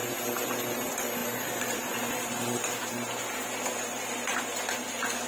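Steady hum and hiss of a running kitchen appliance or fan. A few light clicks, like a utensil against cookware, come about four and a half seconds in.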